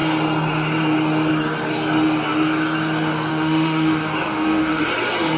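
Upright vacuum cleaner running steadily as it is pushed over carpet, pre-vacuuming to pull up dry soil: a steady motor hum with airy rushing, the hum dipping briefly in pitch about four and a half seconds in.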